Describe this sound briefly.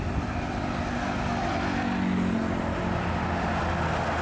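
Heavy road traffic, mostly trucks: engines running, with tyre and road noise that swells as trucks pass.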